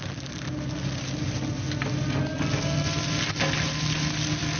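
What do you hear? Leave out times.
FAE forestry mulcher head on an excavator arm shredding bamboo grass and brush: a steady hum and high whine from the machine, with sharp clicks and cracks of stalks and debris struck by the rotor.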